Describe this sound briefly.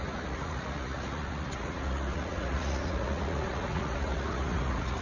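Road traffic passing on a city street.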